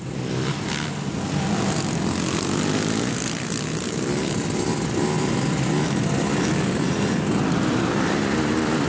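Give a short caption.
Racing quad engines revving up and falling away as the quads race round the dirt track, more than one at once.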